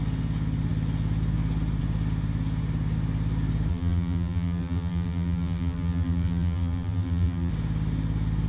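Drilling rig's engine idling steadily, with an even hiss over it.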